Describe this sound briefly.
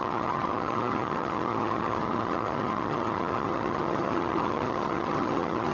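Montreal Metro Azur (MPM-10) rubber-tyred train heard from inside the car, running between stations with a steady rumble and the whine of its traction motors.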